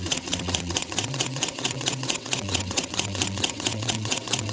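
Small Lego Technic electric motor running, its plastic gears and linkage giving a rapid, even clicking of about a dozen clicks a second.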